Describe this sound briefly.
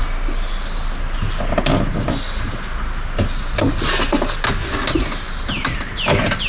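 Scattered clicks, knocks and scrapes of hands working a garden hose into an RV trailer's plastic roof vent.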